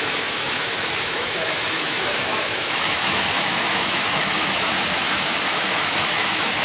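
Steady rushing hiss of water pouring over Sweden Creek Falls, fading out near the end.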